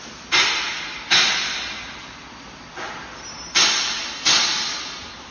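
Non-woven hot needle punching machine running with a steady low hum, broken five times by a sudden loud hiss of compressed air venting from its pneumatic valves, each fading away over about a second.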